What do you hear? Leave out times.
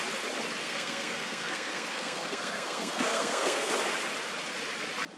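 Steady rushing noise of wind and river water, with a faint low hum underneath.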